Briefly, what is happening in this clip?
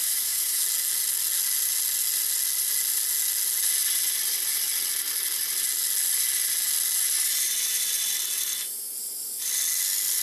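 Small low-voltage DC motor salvaged from a computer drive, spinning fast and whirring through its plastic gear train, powered by a homemade Peltier thermoelectric generator.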